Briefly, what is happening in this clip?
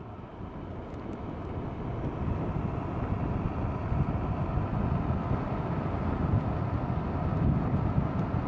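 Wind buffeting the microphone and tyre noise from an electric scooter riding on an asphalt road.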